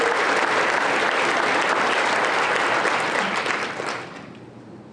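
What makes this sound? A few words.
audience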